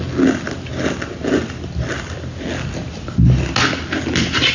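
A child chewing a mouthful of dry, crunchy food from a tub, with small irregular crunches. About three seconds in comes a dull thump, followed by a few sharp clicks and knocks near the end.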